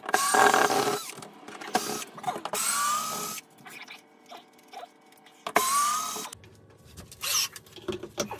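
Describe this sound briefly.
Cordless drill-driver backing screws out of a camper roof vent's plastic trim ring. It runs in repeated short bursts, each a motor whine that rises in pitch as it spins up, with small clicks of the screws and trim between bursts.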